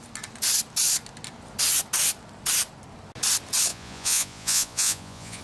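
Aerosol spray-paint can sprayed in short hissing bursts, about a dozen quick puffs at roughly two a second, putting a light coat of paint on a small plastic part.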